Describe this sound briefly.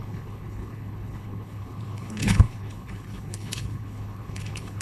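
Match Attax trading cards and plastic binder pages being handled: scattered light clicks and rustles.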